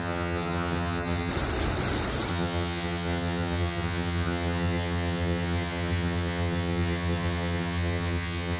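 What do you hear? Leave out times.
Creek water rushing over rocks in shallow rapids, a steady hiss of flowing water.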